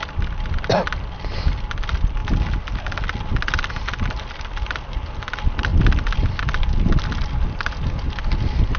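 Ride noise on a cyclist's own microphone while riding a road bike: a steady low wind-and-road rumble that gets louder about five seconds in, with scattered sharp clicks that the rider puts down to the handlebar-mounted drone controller clicking.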